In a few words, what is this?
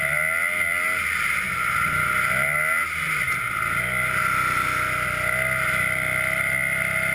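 snowmobile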